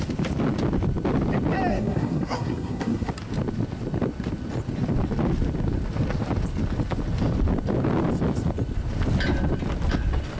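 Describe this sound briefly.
Honor guard's dress shoes stepping on a concrete walk with scattered clicks and knocks, over wind rumbling on the microphone and faint murmurs from a standing crowd.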